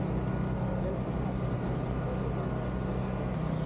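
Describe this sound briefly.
An engine idling steadily.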